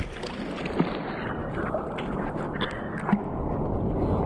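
Sea water sloshing and splashing against a waterproof action camera held at and under the surface, with scattered small splashes. From about a second and a half in the sound turns dull and muffled as the camera sits half under the water.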